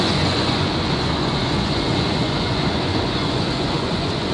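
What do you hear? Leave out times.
Steady engine hum and wind and road noise from a motorcycle riding along a street.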